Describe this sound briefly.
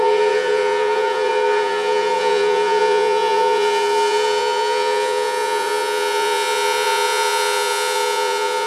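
Federal Signal Thunderbolt 1003A outdoor warning siren sounding a steady tone, its pitch held level while the rotating horn sweeps around, so the sound swells and fades.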